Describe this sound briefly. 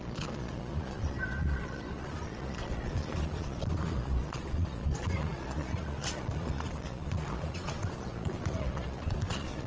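A basketball bouncing on an outdoor court, giving irregular thuds, mixed with footsteps on the paved path. Faint voices can be heard in the background.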